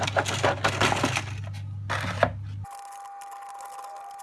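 Cardboard jigsaw puzzle pieces tipped out of their box, clattering and rustling onto the table, with a few more clicks about one and a half seconds in. From about two and a half seconds in only a faint steady hum remains.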